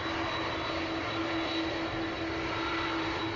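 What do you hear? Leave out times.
Airliner engines running steadily.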